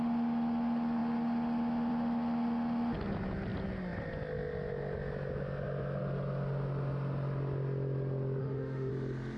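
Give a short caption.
Tohatsu outboard motor running at speed, with water rushing and spraying past the stern.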